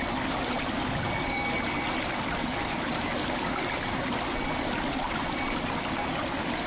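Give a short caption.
River water flowing and trickling steadily, with a faint bell tone ringing now and then.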